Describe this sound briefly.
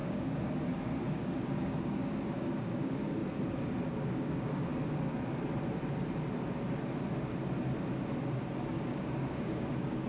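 Biomass wood pellet burner running: a steady, loud machine drone with a low rumble and a faint hum.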